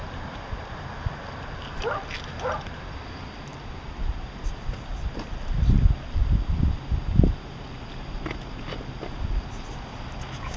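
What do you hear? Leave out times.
Wind buffeting the microphone with a steady low rumble.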